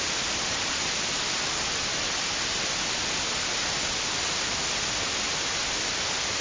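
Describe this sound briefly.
Loud, steady static hiss like white noise, unchanging and brightest in the high end.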